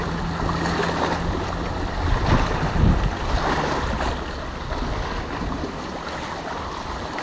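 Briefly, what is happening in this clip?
Wind buffeting the camera's microphone.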